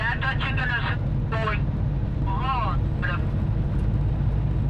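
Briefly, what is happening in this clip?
Steady low drone of a Kenworth semi truck's engine and road noise, heard inside the cab while driving. Voices talk over it at intervals.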